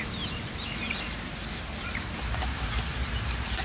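Small birds chirping a few times in the first second or so, over a steady outdoor background hiss, with a couple of sharp clicks in the second half.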